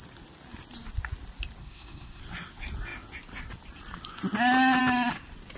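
One bleat from an animal in a passing flock of sheep and goats, about four and a half seconds in, lasting just under a second, over a steady high-pitched hiss.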